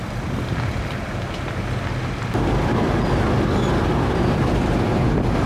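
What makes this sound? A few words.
ship engine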